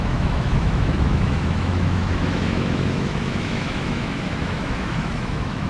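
A car's engine and tyre noise heard from inside the cabin while driving: a steady low rumble, with an engine hum standing out in the middle.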